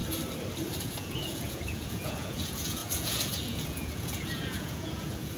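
Outdoor ambience: a steady background hiss with a few short, faint bird chirps.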